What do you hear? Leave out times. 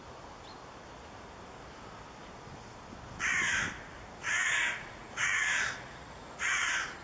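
A crow calling.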